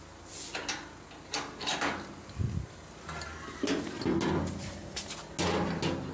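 A metal house gate being swung shut and bolted: a series of clanks and scraping knocks of metal on metal, the loudest a little before the end.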